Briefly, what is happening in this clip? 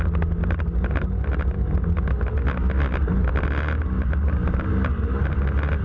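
Off-road racing special's engine running hard under load, heard from onboard, with many short knocks and rattles as the caged vehicle bounces over the rough dirt course.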